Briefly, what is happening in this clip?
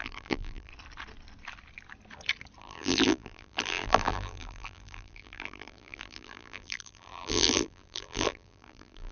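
Close-up eating sounds of creamy spaghetti: wet chewing and several loud slurps, with a utensil scraping the plastic tray.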